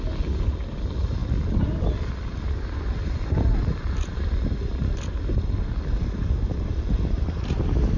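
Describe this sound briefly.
Wind buffeting the microphone over the low, steady rumble of a cruise boat's engine on a lake.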